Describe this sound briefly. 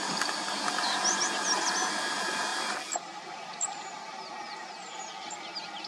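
Small birds chirping in the bush, many short, quick calls.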